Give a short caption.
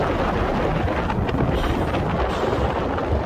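Steady rumbling wind and road noise of a moving car, with wind buffeting the microphone.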